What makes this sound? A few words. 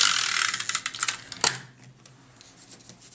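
tape runner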